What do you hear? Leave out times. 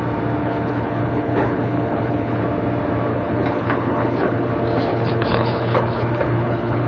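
Steady workshop hum with scattered light clicks and metallic taps as clecos are set with cleco pliers and aluminium wing parts are handled.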